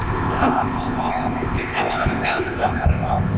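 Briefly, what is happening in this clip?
Voices calling out across a football pitch during play.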